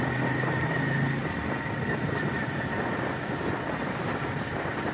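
A vehicle in motion on a paved road: steady road and wind noise, with a low engine hum that fades about a second in.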